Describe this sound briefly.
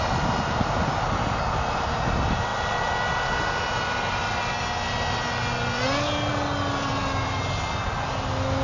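Electric RC airplane in flight: an EMax CF2805 brushless outrunner motor spinning a GWS 5043 propeller, a steady whine of several tones together.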